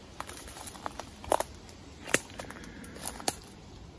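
Footsteps through dry leaf litter and undergrowth, with a handful of sharp, irregular cracks of twigs snapping underfoot.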